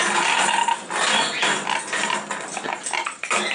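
Dusky lorikeet handling and tossing small plastic toys on top of its metal wire cage: a run of small clicks and clatters.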